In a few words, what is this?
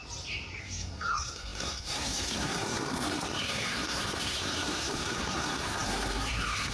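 urine stream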